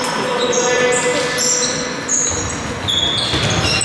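Futsal play on an indoor court: many short high shoe squeaks on the hall floor, mixed with knocks of the ball. A low rumble comes in about halfway through.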